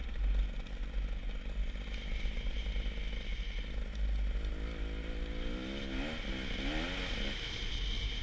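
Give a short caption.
Enduro dirt bike engine running under the rider, with heavy wind rumble on the microphone.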